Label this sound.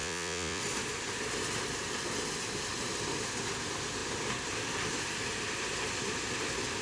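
corn thresher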